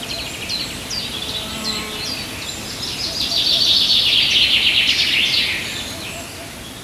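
Birdsong: a series of short, high chirps that drop quickly in pitch, then a long rapid trill in the middle, the loudest part, which fades away over the last couple of seconds.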